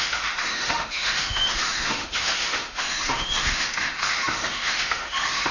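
Wooden jacquard handloom being worked: repeated clacks of the moving loom parts, roughly one to two a second, with short high squeaks from the wooden frame and mechanism.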